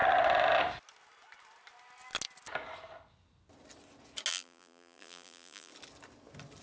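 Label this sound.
sanding, drum hardware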